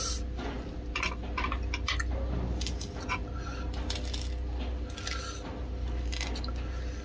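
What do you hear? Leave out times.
Eating and food-handling sounds: pomelo and egg peeled by hand, chewing and small clicks of tableware, over a steady low hum.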